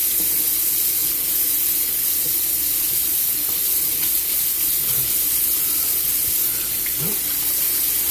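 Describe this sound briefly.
Kitchen tap running steadily into a stainless-steel sink, the stream splashing over raw chicken gizzards as they are rinsed by hand.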